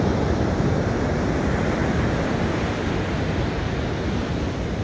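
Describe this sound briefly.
Ocean surf breaking on a sandy beach.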